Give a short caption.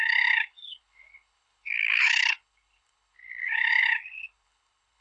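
Grey noddy (grey ternlet, Anous albivitta) calling: a longer call with a rising sweep opens.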